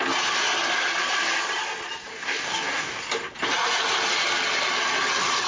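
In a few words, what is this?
reel mower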